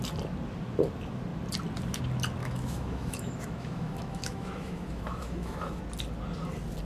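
A person chewing and biting food close to the microphone, with many small wet mouth clicks. A low steady hum sits underneath.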